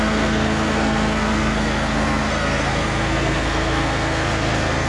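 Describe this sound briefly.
Toro Wheel Horse 16-38 HXL lawn tractor engine running steadily while the drive pedal is worked.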